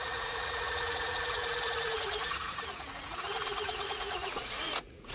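Milwaukee 18-volt cordless drill running steadily while drilling out a hole in the excavator's bracket. Its pitch sags briefly about halfway as the bit loads up, and it stops about four and a half seconds in, with one short burst of the drill just after.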